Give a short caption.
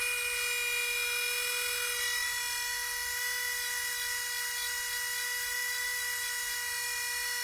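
Small handheld Minicraft rotary tool running at a steady high whine, its fine bit scuffing a small clear acrylic piece to roughen it so the resin will grip.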